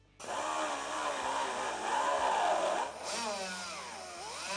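Pneumatic pencil die grinder starting up about half a second in and running with a hissing whine whose pitch wavers up and down as the burr is pressed into the edge of a bolt hole in the Jeep Wrangler's sheet-metal body to enlarge it. It eases off briefly about three seconds in, then picks up again.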